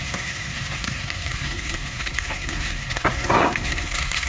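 Fried rice sizzling in a wok while a metal spatula stirs it, with scattered light clicks of the spatula and one louder scrape about three and a half seconds in; the rice is being stir-fried dry.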